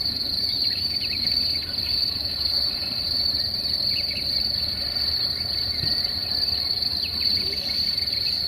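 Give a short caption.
Crickets singing in one steady, unbroken high trill.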